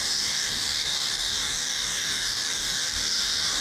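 Cordless electric pet nail grinder running steadily as it files down a dog's toenails, a high-pitched whine that cuts off suddenly at the end.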